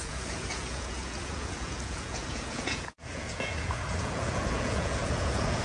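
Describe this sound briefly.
Outdoor street ambience.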